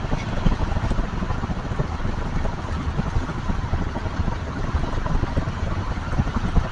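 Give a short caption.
Steady low rumble of a car driving along a road, heard from inside the car.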